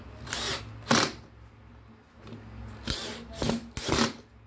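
Cordless drill driving wood screws into a wooden rifle stock in several short bursts.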